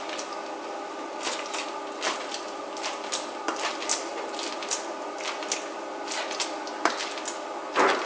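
Fingers dimpling oiled focaccia dough in a baking pan: many short, wet squishes and small pops at an irregular pace, with a louder squelch near the end, over a faint steady hum.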